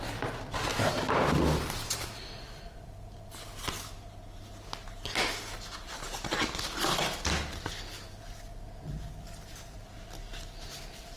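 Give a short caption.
Product packaging being unwrapped and handled: plastic and paper crinkling and tearing, with scattered knocks and clicks.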